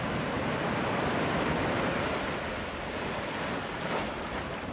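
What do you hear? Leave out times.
Ocean surf, waves breaking and washing up the beach in slow surges that swell and fade several times.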